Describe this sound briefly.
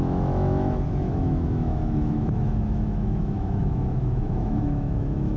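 2016 Chevrolet Camaro SS's 6.2-litre V8 at wide-open throttle through its NPP dual-mode exhaust, heard inside the cabin.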